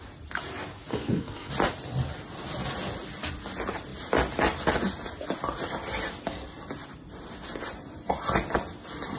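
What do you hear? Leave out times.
Irregular clicks and knocks, a few at a time with pauses between, in a small room.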